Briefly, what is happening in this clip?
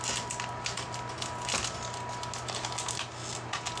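Hands peeling and pulling tight clear plastic packing off a small orchid pot: irregular crinkling with sharp crackles and clicks, over a faint steady hum.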